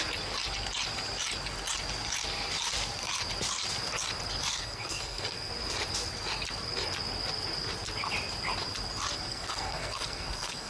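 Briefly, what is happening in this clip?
Crisp bites and chewing of raw chayote.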